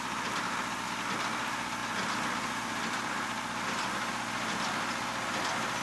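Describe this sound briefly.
Tractor engine running steadily while it drives a small square baler pressing straw, with the baler's repeated mechanical knocks over the engine hum.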